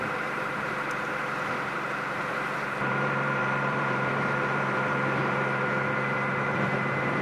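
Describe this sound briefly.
A ferry boat's engine running with a steady drone.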